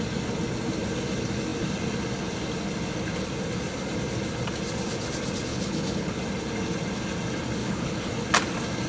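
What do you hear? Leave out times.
Bacon frying in a covered wok: a steady sizzling hiss with scattered sharp pops of spitting fat.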